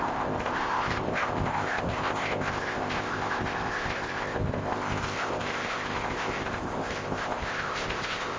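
Arena crowd screaming continuously, loud enough to overload a phone's microphone into a steady, distorted noise.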